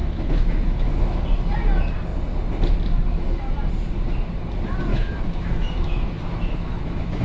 Yangmei, Taoyuan County - Local Express
from Fugang Station to Yangmei Station, Sony PCM D50+ Soundman OKM II